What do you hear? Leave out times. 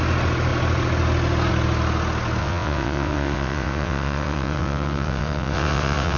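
Farm tractor's diesel engine running steadily at a constant speed, heard close from the driver's seat.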